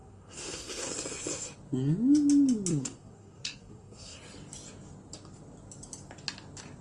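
Ramyeon noodles slurped in about half a second in, then a closed-mouth "mmm" that rises and falls in pitch, followed by scattered crisp clicks of chewing on noodles and crunchy radish kimchi.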